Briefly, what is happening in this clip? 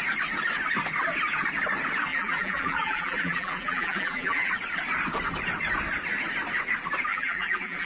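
A dense flock of young broiler chickens calling continuously, many high-pitched chirps overlapping into a steady chorus.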